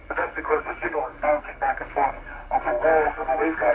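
Speech: a person talking continuously, with a narrow, radio-like sound.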